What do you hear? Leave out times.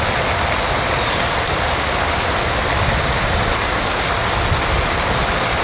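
Steady rushing noise.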